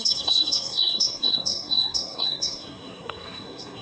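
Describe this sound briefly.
Great tit singing.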